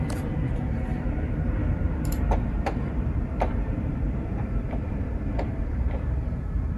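Canon PIXMA MG6220 inkjet printer's mechanism clicking while it is processing: about ten sharp clicks at uneven intervals over a low steady rumble.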